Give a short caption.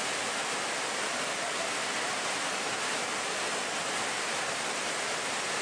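Waterfall: white water pouring over rock ledges, making a loud, steady rushing noise with no let-up.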